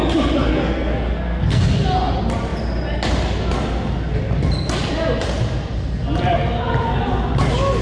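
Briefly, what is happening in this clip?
Badminton rallies: sharp taps of rackets striking shuttlecocks, many of them at irregular intervals, over a background of players' voices in a large gym hall.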